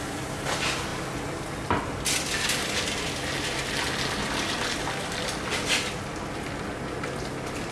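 Water poured in a steady stream from a saucepan into a glass baking dish, filling a bain-marie around a loaf tin. There is one sharp knock about two seconds in.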